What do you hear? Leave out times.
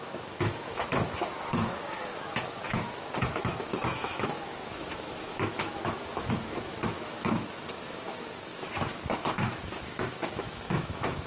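A football being kicked in repeated keep-ups.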